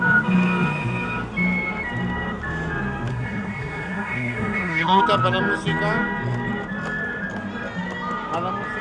de Mayo, Centro histórico de Puebla, Puebla, Pue., Mexique - Puebla - 5 de Mayo
Puebla - Mexique
À l'entrée de 5 de Mayo il interpèle les passants avec un faux orgue de barbarie.